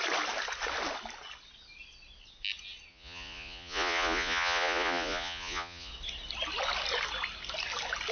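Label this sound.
water splash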